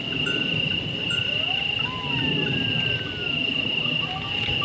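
Jackals howling in the distance, several thin wavering wails that rise and fall and overlap, over a steady high-pitched cricket trill.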